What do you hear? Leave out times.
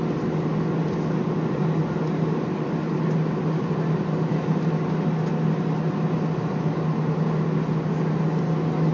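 Steady low hum inside an airliner's cabin as it taxis with its jet engines at idle, holding one even level throughout.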